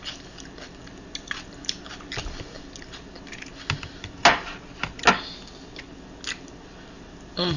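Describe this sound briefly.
A person chewing and smacking while eating potato salad from a fork, with many small wet mouth clicks throughout.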